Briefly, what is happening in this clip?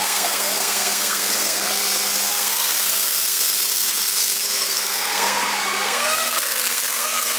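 Bosch Series 2 bagged canister vacuum cleaner running with its turbo brush floor head pushed over a carpet, sucking up spilled debris.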